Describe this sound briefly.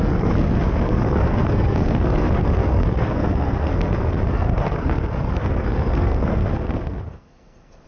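Wind and road noise from a motorcycle riding at speed, a loud steady rush on the mount-camera's microphone.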